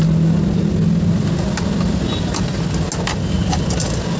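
A series of short sharp clicks and taps as a plastic Asahi wall clock and its replacement quartz movement are handled and fitted, about half a dozen of them in the second half, over a steady low drone.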